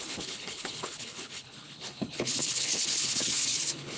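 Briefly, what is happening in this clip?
Sandpaper rubbing by hand over the old varnish on a wooden stool, in stretches of back-and-forth strokes, with a few sharp knocks as the stool is handled on the bench.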